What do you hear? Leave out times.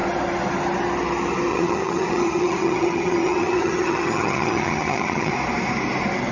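JCB backhoe loader's diesel engine running steadily under load while its front bucket pushes and lifts heaped soil.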